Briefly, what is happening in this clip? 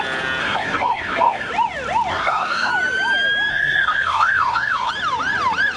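Fire engine sirens sounding, more than one at once.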